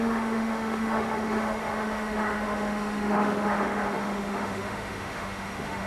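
A steady low drone that slowly drops in pitch, over a light background hiss.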